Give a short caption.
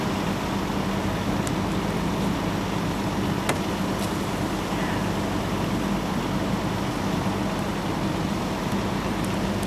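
A steady engine drone with a constant low hum, broken by a few sharp pops.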